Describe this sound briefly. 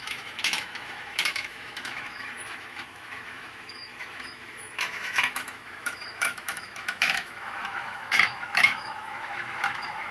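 Glass marbles rolling around the plastic funnel bowls and tracks of a toy marble run, a steady rolling whir broken by irregular sharp clacks as marbles drop through the tubes and strike the plastic pieces.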